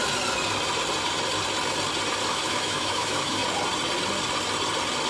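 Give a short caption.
Electric bowl-lift stand mixer running, its motor whining and the beater churning a thick butter-and-sugar mix.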